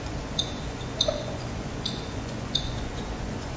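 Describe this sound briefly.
Computer mouse button clicks while dragging vertices in 3D modelling software: about half a dozen faint, sharp clicks at uneven intervals, over a faint steady background hum.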